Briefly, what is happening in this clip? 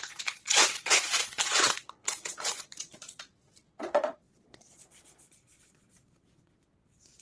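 A foil Pokémon booster pack being opened.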